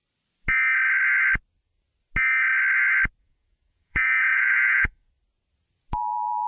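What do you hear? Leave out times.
Emergency Alert System test tones. Three buzzy bursts of SAME header data come first.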